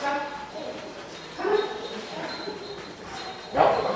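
A dog harnessed to a weight-pull cart barking and whining in three short yips, the last near the end the loudest, excited as it waits to pull.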